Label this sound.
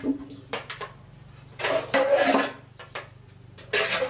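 pot and ladle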